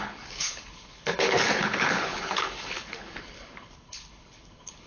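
Scissors snipping and the cardboard packaging of a small toy blind box rustling as it is cut and pulled open. The sound comes in a few short noisy bursts with light clicks, the longest from about one to two seconds in.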